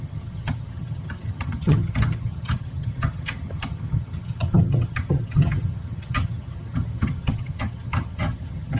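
A cat's claws and paws ticking and clicking as it bats and scratches at a sisal scratching post, a quick irregular run of sharp clicks with a few soft thumps, the loudest about four and a half seconds in.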